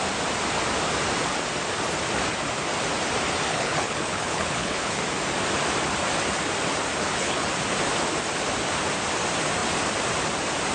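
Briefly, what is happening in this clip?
Stream water rushing steadily over a stepped stone weir.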